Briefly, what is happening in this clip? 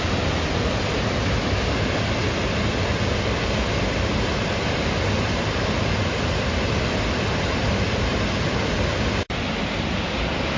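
Swollen, muddy mountain river in spate rushing over rocks after rain: a loud, steady rush of water.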